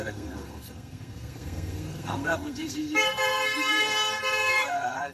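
A vehicle horn sounding one steady blast of about two seconds, starting a little past halfway and cutting off suddenly, over men talking.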